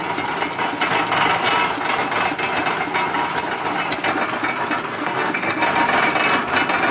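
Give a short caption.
Single-cylinder stationary diesel engine running steadily, turning a flat-belt pulley drive, with a dense mechanical clatter of rapid knocks.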